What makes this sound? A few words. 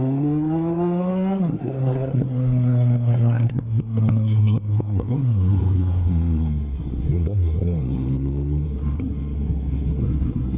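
motorcycle engine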